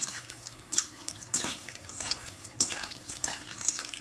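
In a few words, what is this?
chicken in marinade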